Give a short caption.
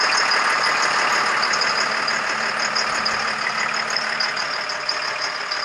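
Caterpillar 3116 diesel engine of an M1079 LMTV truck idling steadily.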